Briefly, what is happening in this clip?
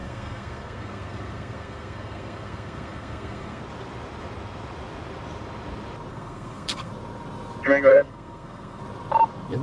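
Steady low hum and hiss of a pickup's engine idling.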